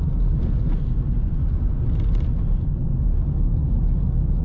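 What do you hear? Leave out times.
Car driving on a road: a steady low rumble of engine and tyres.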